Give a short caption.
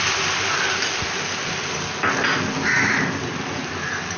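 Besan batter hitting hot tempering oil in a frying pan.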